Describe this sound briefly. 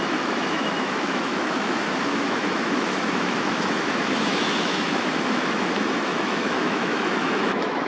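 Steady roar of distant city traffic with no bird calls standing out.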